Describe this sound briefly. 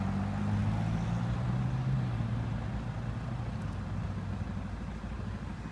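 A Ferrari California and a Mercedes-AMG C63 coupe drive past at low speed, their V8 engines running over tyre and road noise.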